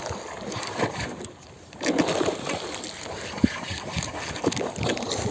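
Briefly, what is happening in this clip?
A hooked snakehead (murrel) thrashing at the water's surface as it is reeled in toward the bank, making irregular splashes and sloshes.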